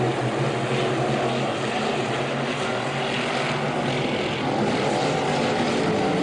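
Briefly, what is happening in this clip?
A pack of dirt-track Sport Mod race cars running together. Their V8 engines make a continuous loud drone, the pitch dipping and rising as the cars lap the oval.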